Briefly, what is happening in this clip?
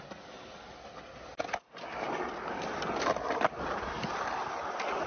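Skateboard wheels rolling on smooth concrete, with several sharp clacks of the board's tail and wheels hitting the ground during flatground tricks.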